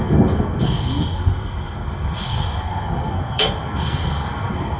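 Children's railway train running, heard from inside the carriage: a steady low rumble, three short hissing bursts and a single sharp clack about three and a half seconds in.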